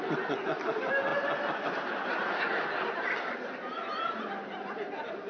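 An audience laughing together: the laughter breaks out at once, holds for a few seconds and slowly eases off.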